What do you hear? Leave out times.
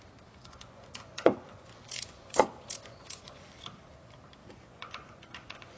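Hand ratchet clicking in short irregular runs as the bolts holding a Haldex coupling pump are tightened evenly, with a few louder metallic knocks of the tool.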